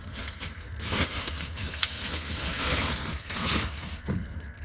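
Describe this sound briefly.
Cardboard box being handled and a part unwrapped from crinkling bubble wrap: irregular rustling and crackling.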